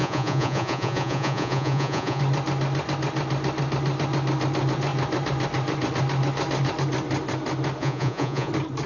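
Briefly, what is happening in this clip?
CNY E960 computerised embroidery machine stitching at steady speed: a rapid, even run of needle strokes over a constant motor hum. It is a test run after the machine was repaired for jamming.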